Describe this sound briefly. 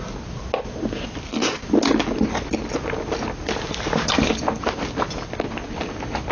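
Close-miked chewing and mouth sounds of a person eating soft, milk-soaked strawberry cheesecake: a run of wet smacks and clicks, with a wooden spoon scooping cake from a plastic tub.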